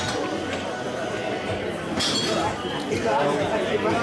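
Pool balls clicking together as the cue ball runs into the pack, with one sharp clack about two seconds in and a few lighter clicks after it, over the murmur of people talking in the room.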